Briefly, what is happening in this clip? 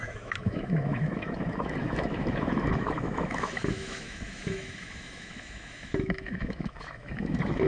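Underwater breathing through a scuba regulator.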